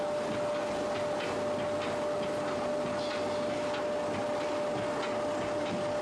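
Veneer peeling and clipping lathe running, a steady machine drone with one constant whine. Over it come irregular wooden knocks and clatter as veneer sheets are cut and handled.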